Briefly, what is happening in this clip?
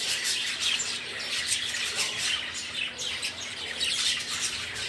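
A flock of budgerigars chirping and chattering without a break.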